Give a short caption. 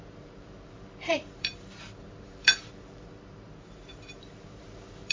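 A wine glass clinking against a china plate of abalone.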